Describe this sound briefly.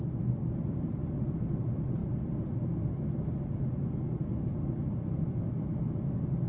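Steady low rumble of an airliner in flight, its engine and airflow noise heard from inside the cabin.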